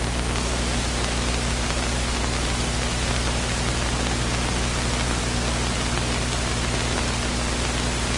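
Steady hiss and low hum of an old film soundtrack, with a single click about a third of half a second in.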